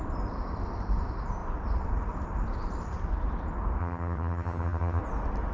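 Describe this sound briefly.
Outdoor ambience.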